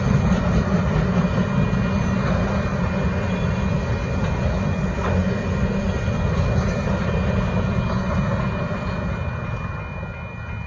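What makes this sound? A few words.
freight train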